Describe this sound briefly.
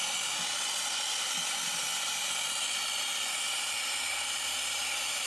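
Brazing torch flame running steadily and loudly while heating a copper refrigerant line joint.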